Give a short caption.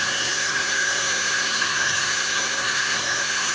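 Electric drill clamped in a vise running steadily as a makeshift lathe, a hand-held turning tool scraping the spinning metal workpiece. A constant high whine holds throughout.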